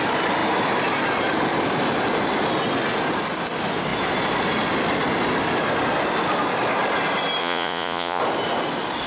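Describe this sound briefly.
CSX freight train cars rolling steadily past at close range: a continuous rush of steel wheels on rail, with clickety-clack over the rail joints and faint, shifting wheel squeal.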